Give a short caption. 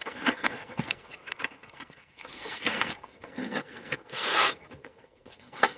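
Small irregular metal clicks, taps and scrapes as a bolt is fitted into a scroll saw's lower blade mount and tightened with an Allen key.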